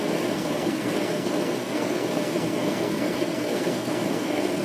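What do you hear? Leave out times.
Laser engraver running while it etches: a steady mechanical whir as its head sweeps back and forth across the bed.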